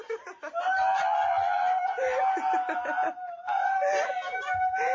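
Young women laughing and squealing. A long, high-pitched held squeal breaks off briefly midway, then resumes.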